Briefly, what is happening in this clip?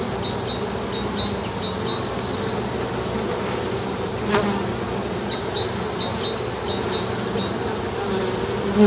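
Honeybees buzzing steadily around an open hive as its frames are lifted out, from a colony of old winter bees that the beekeeper finds a little nervous. A few light clicks of the hive tool and wooden frames sound now and then.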